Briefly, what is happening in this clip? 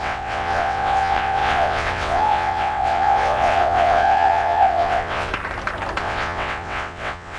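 A hall audience applauding.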